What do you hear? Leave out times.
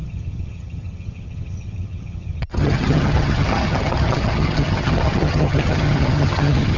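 Low, steady rumble of a vehicle engine running.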